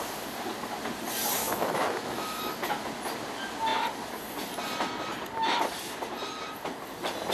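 Excursion train rolling along near track speed, heard from aboard: a steady rumble and rattle of the moving car with irregular knocks from the wheels on the rails and brief wheel squeals about three and a half and five and a half seconds in.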